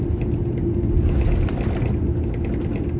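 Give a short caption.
Airbus A330-300 taxiing, heard from inside the cabin over the wing: a steady engine hum at taxi power over the low rumble of the wheels rolling on the taxiway, with a few brief louder swells.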